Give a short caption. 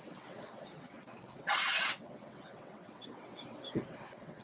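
Blue tit chicks begging from a nest box: runs of rapid, thin, high-pitched cheeps throughout.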